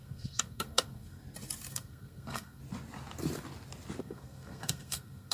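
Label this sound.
trowel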